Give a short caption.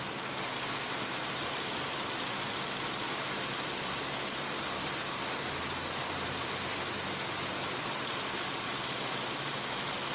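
Steady faint hiss of room tone with a faint low hum underneath; no distinct sounds stand out.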